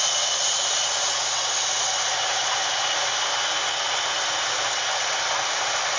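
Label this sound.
band saw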